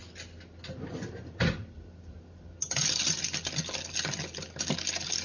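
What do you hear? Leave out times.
Making an iced drink in a double-walled glass: ice cubes clinking into the glass and water poured from a plastic bottle.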